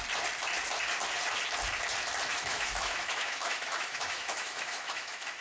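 Audience applauding: a dense patter of many hands clapping, thinning and fading away near the end.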